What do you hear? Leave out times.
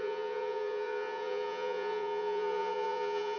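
Federal Signal Thunderbolt 1003A outdoor warning siren sounding a steady tone, its pitch held level while the rotating horn sweeps around, so the sound swells and fades.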